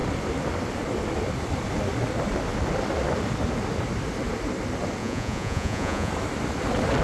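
Surf breaking and washing over a sandy beach in a steady rush, with wind on the microphone; it swells a little near the end.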